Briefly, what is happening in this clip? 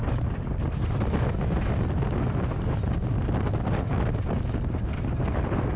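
Loud wind buffeting a body-mounted action camera's microphone during a ride run, with a steady low rumble and clatter underneath.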